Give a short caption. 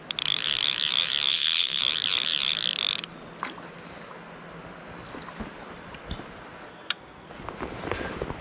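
Fly reel's click-and-pawl check ratcheting in a fast, steady buzz as line runs through it while a hooked fish is played.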